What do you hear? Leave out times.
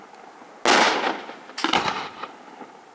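Aerial firework shells bursting in a display: about ten loud bangs at irregular intervals, some in quick pairs, each trailing off briefly.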